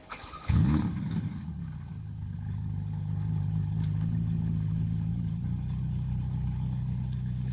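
Ferrari Roma's twin-turbo V8 starting up: a brief cranking whirr, then the engine catches with one loud flare about half a second in and settles into a steady, fast idle through the exhaust.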